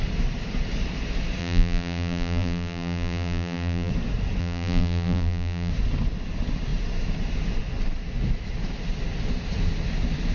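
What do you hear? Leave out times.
Steady rumble of a vehicle driving over a rough, wet, rock-strewn road, heard from inside the cab, with wind noise on the microphone.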